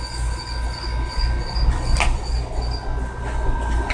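Outdoor background sound with a steady low rumble, a faint high pulsing chirr, and a single sharp click about two seconds in.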